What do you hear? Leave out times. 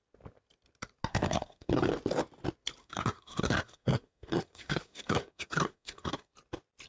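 Hard ice being bitten off and chewed: a long run of sharp cracks and crunches.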